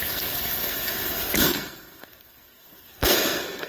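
Steady rain hiss while the fuse burns. About one and a half seconds in comes the thump of a Great Grizzly Premium Willow aerial shell lifting out of its mortar tube. About a second and a half later the shell bursts overhead with a loud bang that trails off.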